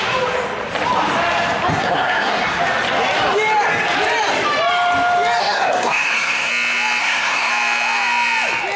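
Spectators shouting and cheering during a scramble at the net, then the rink's horn sounds one steady, buzzing note for about three seconds, starting about six seconds in.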